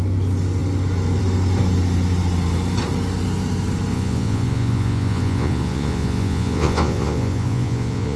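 Crawler excavator's diesel engine running steadily with a low hum, with two faint knocks along the way.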